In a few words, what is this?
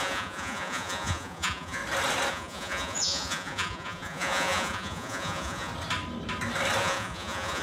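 cable machine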